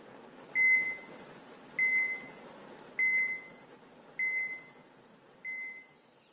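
Hospital patient monitor beeping at a steady heart-rate pace, five short single-pitch beeps a little over a second apart, each fainter than the last until they fade out.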